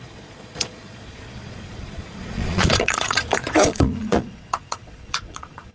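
Car tyre rolling over a row of wooden matryoshka nesting dolls: a rising crunch of the tyre, then a quick cluster of sharp cracks and snaps as the dolls split under the wheel, followed by a few scattered ticks of fragments before the sound cuts off suddenly.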